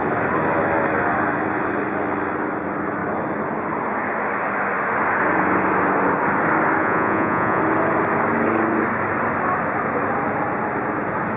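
Piston engine and propeller of a single-engine aerobatic monoplane running at high power through manoeuvres, its pitch shifting up and down and growing a little louder about halfway through.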